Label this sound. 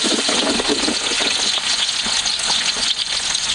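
frying food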